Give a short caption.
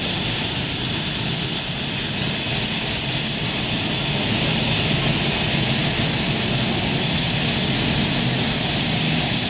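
Super Puma-type twin-turbine helicopter running on the ground, its turbines whining and its rotors turning.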